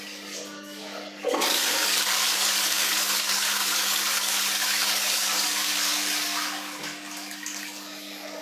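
Wall-hung toilet with a concealed cistern flushed from its dual-flush wall plate: a sudden rush of water about one and a half seconds in, running loud and even for about five seconds, then tapering off as the bowl settles, over a steady low hum.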